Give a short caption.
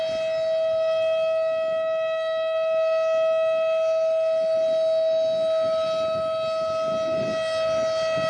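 Federal Signal Thunderbeam 12-port civil defense siren sounding a steady, unwavering tone at full speed. Wind gusts rumble on the microphone underneath.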